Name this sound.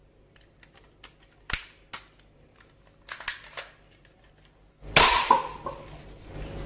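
toy gun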